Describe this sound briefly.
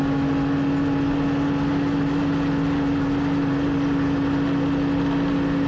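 Snowmobile engine running at a steady trail speed.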